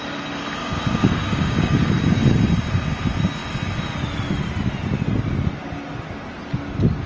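Chairlift ride: a steady mechanical whine with several held tones, the highest sliding down in pitch about three and a half seconds in, under gusty rumbling from wind buffeting the microphone.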